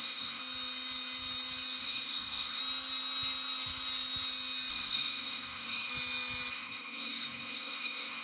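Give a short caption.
Electric rotary tool spinning a green rubber polishing wheel against a stainless steel watch bracelet, a steady high whine.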